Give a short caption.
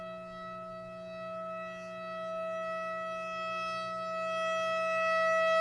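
Federal Signal Thunderbolt 1000 rotating outdoor warning siren sounding its monthly test.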